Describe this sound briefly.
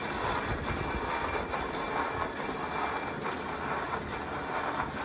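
Belladonna/capsicum plaster perforating machine running steadily: a dense mechanical clatter of rollers and mechanism with rapid, irregular clicking.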